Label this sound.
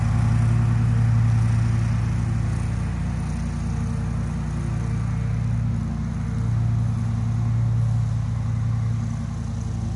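lawn mower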